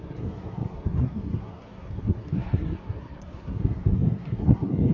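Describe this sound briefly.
Wind rumbling on a handheld camera's microphone.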